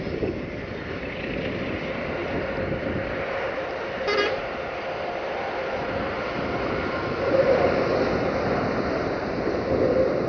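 Tank wagons of a heavy freight train rolling along the track: a steady rumble and clatter of steel wheels on rails, swelling louder twice near the end. A short toot sounds about four seconds in.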